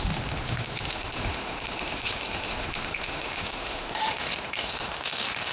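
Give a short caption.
Sausage fat sizzling and crackling in a hot frying pan over a small wood fire.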